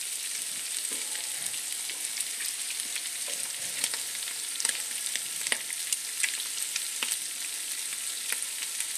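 Strips of beef tripe frying in fat with paprika in a pot: a steady sizzling hiss with scattered crackling pops as the water from the tripe cooks off.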